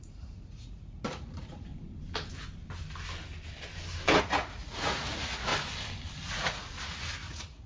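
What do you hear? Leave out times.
Kitchenware handled on an aluminum tray as dry cake mix is tipped into a small aluminum baking dish.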